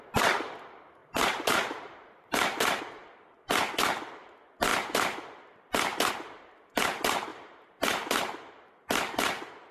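Springfield Armory Echelon 9mm pistol firing a string of 18 shots: two single shots, then eight quick double-taps about a second apart, each sharp report fading briefly.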